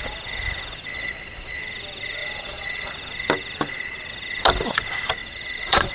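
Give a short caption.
Insects chirping steadily.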